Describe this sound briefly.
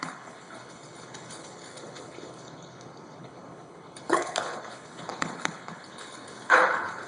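A Yorkshire terrier scampering on a hardwood floor.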